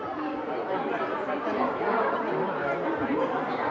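Chatter of many overlapping voices, with no single speaker standing out.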